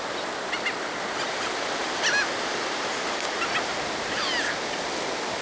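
Gulls calling in about four short cries over a steady rush of surf and wind.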